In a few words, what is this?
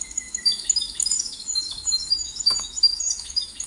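keyboard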